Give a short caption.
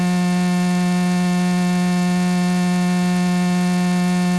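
Loud, steady electrical hum with a ladder of overtones in a light aircraft's cockpit audio feed, holding one pitch throughout.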